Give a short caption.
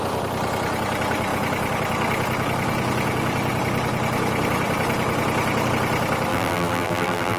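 Kubota D662 three-cylinder diesel running steadily, freshly started after a valve lash adjustment.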